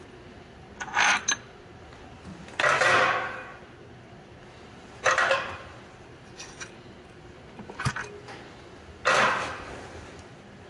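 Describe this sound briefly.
Loose steel parts clinking and clanking while bearing-cap bolts and fold-over lock tabs are removed by hand.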